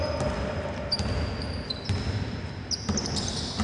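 A basketball bouncing a few times on a hardwood court, with short high-pitched sneaker squeaks on the floor, in a large sports hall.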